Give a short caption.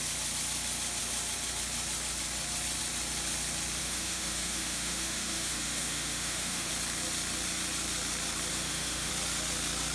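Avant 225 mini articulated loader's engine running while its front angle broom spins and sweeps slush, a steady hum under a brushing hiss. The sound grows gradually louder as the machine approaches.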